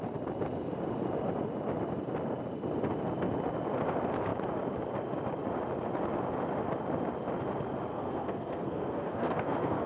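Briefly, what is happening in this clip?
Wind buffeting the microphone of a vehicle moving along a paved road, with road and vehicle noise and a faint high whine underneath.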